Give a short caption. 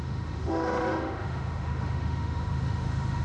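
BNSF diesel locomotive's multi-note horn sounding the grade-crossing signal as it approaches: two long blasts, a short one, a couple of quick short toots and a final long blast. Under it the low rumble of the locomotive's diesel engine and the train grows louder as it nears the crossing.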